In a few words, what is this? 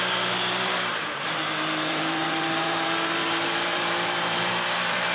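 race car engine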